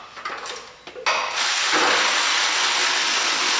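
A few light clicks of a tool on metal, then an air ratchet runs steadily for about three seconds and stops suddenly, backing out a 12 mm heat-shield bolt on the exhaust manifold.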